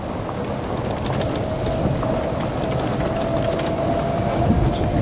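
Electric golf cart rolling along a paved path: a steady rumble of tyres and passing air, with a thin steady whine and light rattling clicks.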